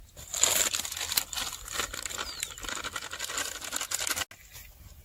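Crinkling and rustling of a plastic bait packet as it is handled, opened and poured from, a dense crackle of small clicks that stops abruptly about four seconds in.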